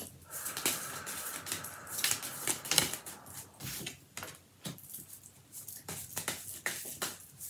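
A deck of oracle cards being shuffled by hand, the cards sliding and slapping against each other in quick, irregular strokes.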